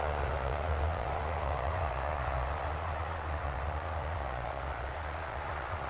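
Turbofan engines of a twin rear-engined business jet rolling down the runway away from the microphone: a steady jet rush that slowly fades, over a deep rumble.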